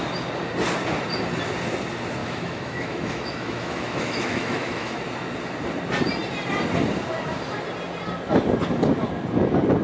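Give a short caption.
Passenger train departing.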